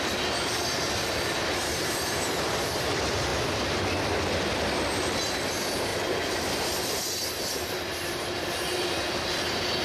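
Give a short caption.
Freight cars of a Union Pacific manifest train rolling past close by: a steady, loud run of wheels on rail with clickety-clack over the joints.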